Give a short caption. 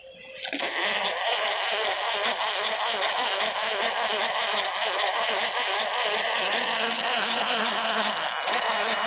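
Dense insect chorus buzzing.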